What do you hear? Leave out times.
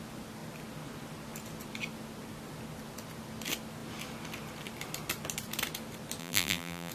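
Rake pick scraping over the pin tumblers of a euro-profile cylinder lock held under a tension wrench.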